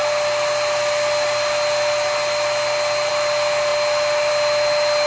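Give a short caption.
Earlex 5500 HVLP spray station's turbine running steadily with a high whine and rushing air.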